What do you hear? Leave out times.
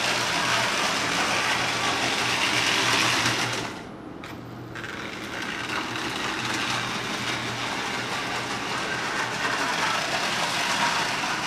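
Marx 99 Rock Island E7 A-B-A diesel toy train running on three-rail tinplate track: a steady motor whir and wheel rattle over a low hum.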